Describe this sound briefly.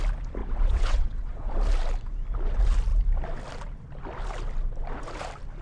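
Gumboots wading through shallow floodwater.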